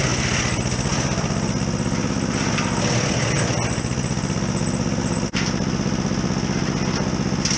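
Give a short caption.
1953 John Deere 40's two-cylinder engine running steadily under load, driving a TMG BX40S PTO wood chipper, with a few short noisy bursts of branches being chipped.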